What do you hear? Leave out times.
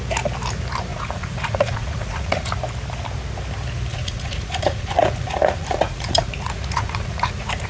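Large-breed puppy eating dry kibble from a bowl.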